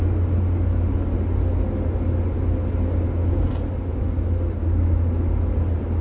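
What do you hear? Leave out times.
Inside the cab of a Daihatsu Gran Max van cruising on a highway: a steady low drone of engine and road noise, with no change in speed or gear.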